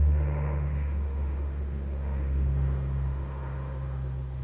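Aircraft flying over: a low, droning rumble with a steady hum in it, loudest at the start and slowly fading.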